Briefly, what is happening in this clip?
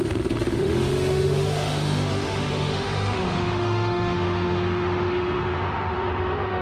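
Turbocharged LS V8 pickup trucks at full throttle on drag-strip passes.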